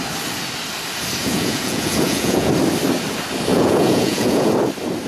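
Narrow-gauge railway locomotive running at the station, a dense engine-and-exhaust noise that grows louder about one and a half seconds in and eases off near the end.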